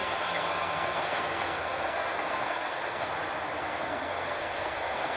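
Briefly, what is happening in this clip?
Claas Jaguar 980 self-propelled forage harvester chopping maize under load: the engine, chopper drum and crop blower make a steady, loud, even mechanical noise, with the tractor pulling the trailer alongside mixed in.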